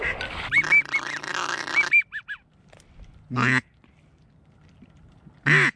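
Duck call blown in quacks: one quack just past the middle, then near the end the first loud note of a fast comeback call, a run of quacks falling in pitch. Before that, about two seconds of rustling noise with short high chirps.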